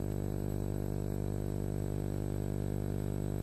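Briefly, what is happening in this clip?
Steady electrical hum with a buzz of many evenly spaced overtones and a faint high whine, unchanging throughout: the background noise of an old recording of a TV race broadcast.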